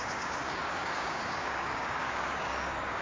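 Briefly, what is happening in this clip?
Steady outdoor hiss with a few faint, high bird chirps.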